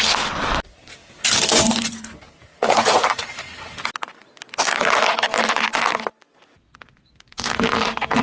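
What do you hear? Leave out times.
A run of separate short takes of a car tyre rolling onto crunchy things and crushing them, with cracking and crunching as wafer ice-cream cones and other items break under the wheel.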